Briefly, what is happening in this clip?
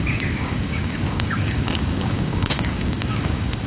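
Close-up eating sounds: a man chewing beef rib meat.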